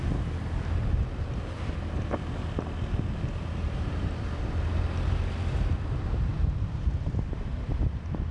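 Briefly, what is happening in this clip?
Wind buffeting the microphone of a moving motorbike, a loud, steady rushing over a low rumble of engine and road noise.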